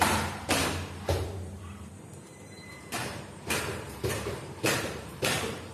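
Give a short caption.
A WLtoys 12402-A RC monster truck bumping down a staircase one step at a time, each drop onto the tiled step a sharp thud.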